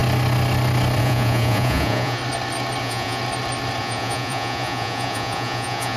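Milling machine running, its face cutter skimming the sole of a brass plane body. A steady low hum drops to a quieter hum about two seconds in.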